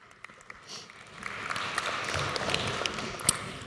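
Audience applause, starting with a few scattered claps about a second in, building to a steady patter, then thinning out near the end.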